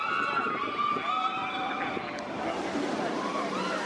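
The Jurassic World VelociCoaster's train rushing along its steel track with a steady rumble. Its riders scream over the top, in long wavering cries.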